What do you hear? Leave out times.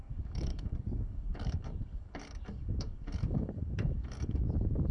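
Hand ratchet wrench clicking in short rasping bursts, about ten of them at uneven intervals, as a tonneau cover clamp is tightened against the pickup's bed rail.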